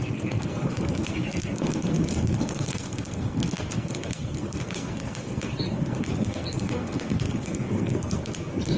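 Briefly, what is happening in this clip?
Wood campfire burning: frequent sharp crackles and pops from the burning sticks over a steady low rush of flame. A few faint, short high bird chirps sound now and then.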